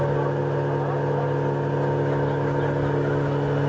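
A boat's motor running steadily underway, an even drone holding one pitch throughout.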